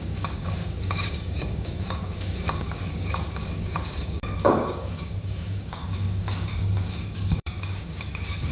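Hands working dough on a wooden table: scattered light taps and knocks, with one louder thump about four and a half seconds in, over a steady low hum.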